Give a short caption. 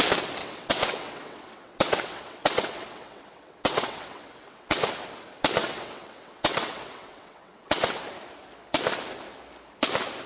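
Aerial fireworks bursting.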